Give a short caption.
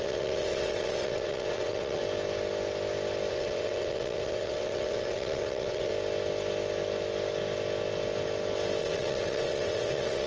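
Spray-painting equipment running steadily: a constant machine drone with a hiss of air over it.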